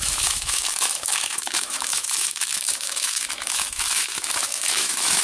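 Clear plastic vacuum-seal bag crinkling and rustling as hands pull it open around a compressed pillow, with a string of small crackles and a louder rustle near the end.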